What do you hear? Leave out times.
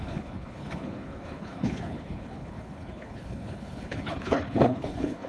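Freight train of gondola cars rolling slowly past, with wheels clacking over the rail joints and irregular metallic knocks and clanks from the cars.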